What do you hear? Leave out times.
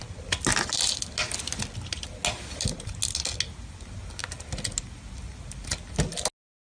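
Craft knife carving a bar of soap: quick, irregular crisp crackling and scraping cuts as flakes and curls come off.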